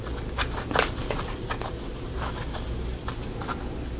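Scattered light clicks and taps of laser-cut plywood model parts being handled and fitted together, with a gear being pushed onto its peg.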